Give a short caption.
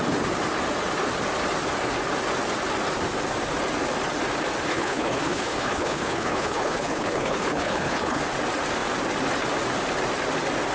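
Steady heavy rain, an even hiss with a low rumble of thunder underneath.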